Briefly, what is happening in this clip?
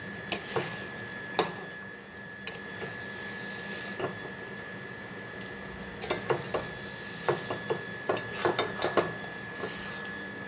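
Metal spatula scraping and knocking against a metal kadai as raw chicken pieces are stirred into fried masala.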